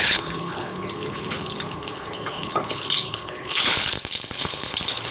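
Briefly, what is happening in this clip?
Bay leaves sizzling in hot oil in a pot.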